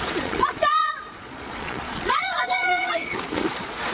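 Water splashing in a swimming pool as children thrash about, with a short high-pitched child's shriek about a second in and a longer shout in the middle.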